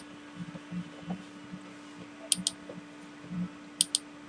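Computer mouse button clicked three times, each click a quick press-and-release pair, as lines are selected one by one in a CAD program. Soft low knocks come between the clicks, over a faint steady hum.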